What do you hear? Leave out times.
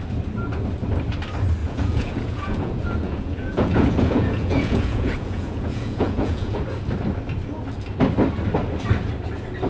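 Running sound inside a 183 series electric train's motor car.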